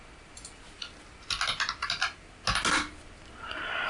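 Computer keyboard being typed on: scattered key clicks, with the loudest quick run a little before three seconds in, then a short soft hiss near the end.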